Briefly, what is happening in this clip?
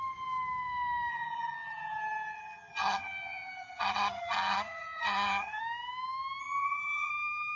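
Fire engine siren on a slow wail, rising and falling in pitch.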